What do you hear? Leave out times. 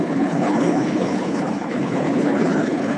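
Meitetsu 100 series electric train with Mitsubishi GTO VVVF traction running along the line: a steady rumble of wheels and running gear.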